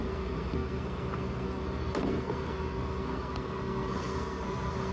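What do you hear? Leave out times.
Ecotech Vectra M1 return pump starting up and pushing water back through the return nozzle.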